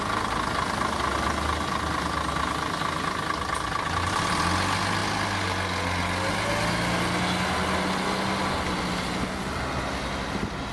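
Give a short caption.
Single-deck diesel buses pulling away and driving past close by, their engines running and rising in pitch as they accelerate.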